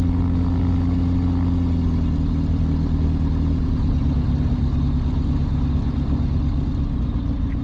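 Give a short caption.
Rotax 912 ULS four-cylinder boxer engine and propeller of a Skyreach BushCat light sport airplane running loud and steady at high power for the departure.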